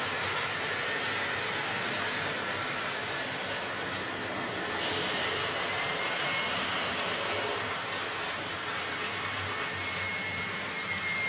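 Steady whirring hiss with faint high-pitched whines, from the small electric motors of model trains and model trucks running on a layout.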